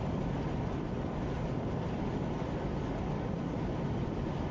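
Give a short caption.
Steady road and engine noise of a car cruising on a motorway, heard from inside the cabin: a constant low rumble of tyres on asphalt with wind noise.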